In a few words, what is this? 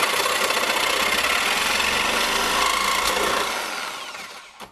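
reciprocating saw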